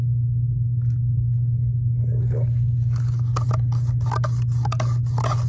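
Wooden popsicle stick stirring and scraping around the inside of a thin plastic cup of acrylic wash, a quick run of clicks and scrapes starting about two seconds in, over a steady low hum.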